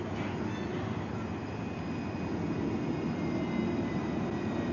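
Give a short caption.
Alstom Citadis 302 low-floor tram running on street track, its wheels rumbling on the rails.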